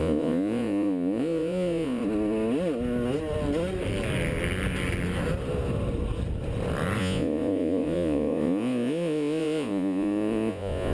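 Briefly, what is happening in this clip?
Yamaha YZ125 two-stroke single-cylinder motocross engine heard from on board while riding a dirt track. It revs up and falls back again and again as the throttle is worked.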